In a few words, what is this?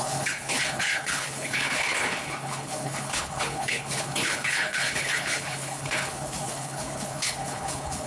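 wok spatula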